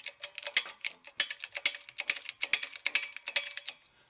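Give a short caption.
Rapid, irregular sharp clicks and creaks as a shop press forces a new ball bearing through a wooden block into a Volvo Penta seawater pump housing.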